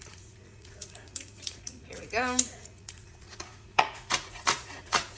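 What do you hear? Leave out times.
Chef's knife chopping garlic on a plastic cutting board.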